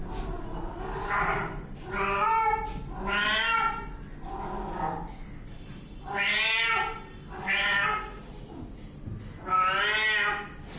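Kittens meowing: about seven separate meows, each under a second long, the loudest about seven and ten seconds in.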